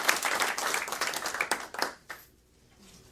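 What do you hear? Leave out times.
Small audience applauding.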